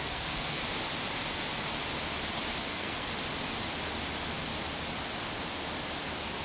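Steady outdoor ambience: an even hiss, brightest in the upper range, that does not change and has no distinct calls or knocks in it.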